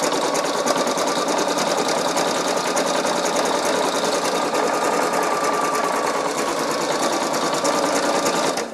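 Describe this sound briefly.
Singer EM9305 embroidery machine stitching out a design, its needle running steadily at speed with a rapid, even chatter and hum.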